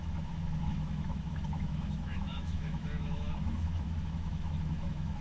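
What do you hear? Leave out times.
A boat's motor running steadily as the boat cruises slowly, a low, even hum.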